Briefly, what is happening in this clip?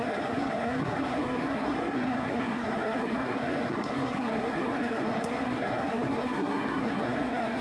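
Metal lathe running steadily, its cutting tool turning an aluminum workpiece and peeling off stringy chips, with a steady drive hum.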